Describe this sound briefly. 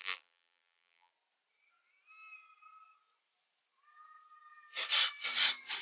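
Mukha dhauti, the yogic cleansing breath: two people blowing breath out through the mouth in a quick series of short, forceful puffs, about eight in a row.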